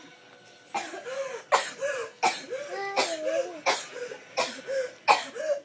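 A young child coughing in a run of about eight harsh coughs, roughly one every 0.7 seconds, each ending in a short voiced sound. The coughing starts about a second in.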